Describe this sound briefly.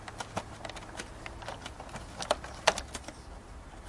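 Light plastic clicks and taps at irregular intervals as a toy fire engine's white plastic ladder is handled and lifted from the truck's deck.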